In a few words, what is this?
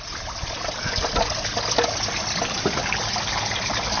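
waterfall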